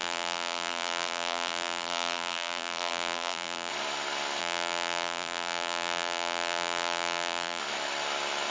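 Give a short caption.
Hammer drill boring an anchor hole into the concrete floor through the lift post's base plate, running steadily.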